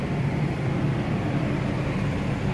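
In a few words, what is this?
bus engine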